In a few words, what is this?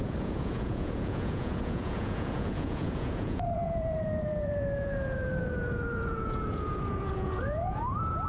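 siren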